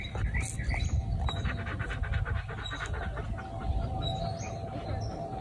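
A dog panting in quick, even breaths close by, with small birds chirping in the background.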